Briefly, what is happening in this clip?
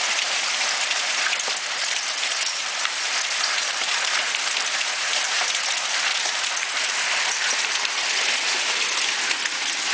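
Hail falling on a wooden deck and a glass-topped patio table: a steady, dense patter of countless small hits that blend together.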